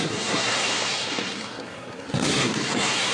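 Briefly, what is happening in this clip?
Aerial fireworks bursting overhead.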